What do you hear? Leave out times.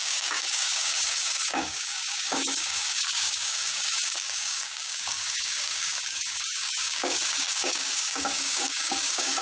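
Chopped onions, green chillies and curry leaves sizzling steadily in hot oil in a nonstick pan, with a wooden spatula scraping and stirring them every so often, the onions frying toward light brown.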